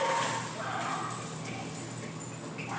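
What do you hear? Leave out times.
Dogs barking and yipping.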